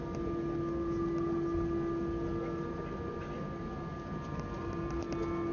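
Cabin noise of an Airbus A320 taxiing after landing: a steady engine hum with a constant tone over a low rumble, and a few faint clicks near the end.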